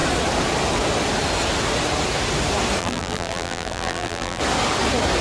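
Steady, even rushing of falling water from a large indoor waterfall, with faint voices now and then.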